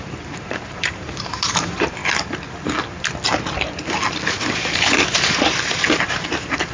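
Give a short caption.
Close-miked eating of spicy adobo chicken feet and crispy pork chicharon.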